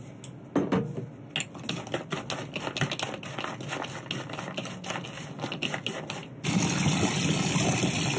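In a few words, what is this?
food preparation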